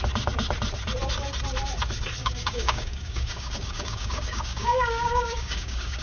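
Paper towel damp with rubbing alcohol rubbing back and forth over the aluminium top case of a MacBook Pro, scrubbing off battery adhesive residue in quick repeated strokes.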